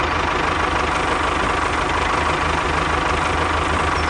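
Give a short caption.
A motor running steadily at a constant speed, a level drone with a high whine over a low hum.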